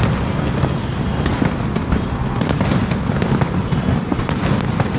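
Aerial shell fireworks bursting: a string of irregular sharp bangs and crackles over a continuous low rumble.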